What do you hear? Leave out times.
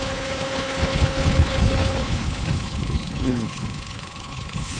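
Honda Amaze's 1.2-litre four-cylinder petrol-CNG engine idling quietly.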